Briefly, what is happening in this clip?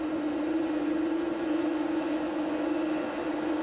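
Airbus A310-304's General Electric CF6-80C2 turbofans running at taxi thrust: a steady jet whine with a strong humming tone.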